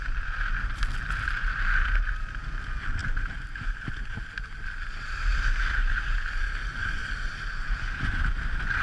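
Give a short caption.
Wind noise on a GoPro Hero3's microphone while skiing downhill, a steady low rumble, with the continuous hiss of skis sliding over packed snow.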